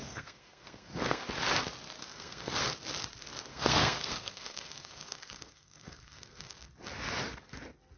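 Rustling, crinkling noise in several swells, stopping about seven and a half seconds in.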